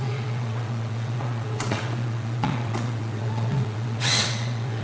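Light knocks and clicks, then a short scraping rustle a little after four seconds in, as a wooden sign is handled and screwed against a wall, over a steady low hum.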